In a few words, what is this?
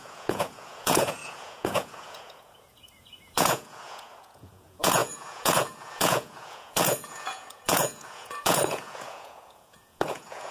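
gunshot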